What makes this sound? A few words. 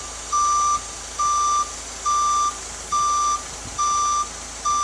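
forklift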